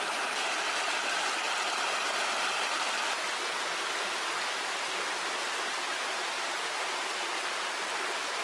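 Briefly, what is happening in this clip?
Shallow stream running over stones and small cascades, a steady rush of water.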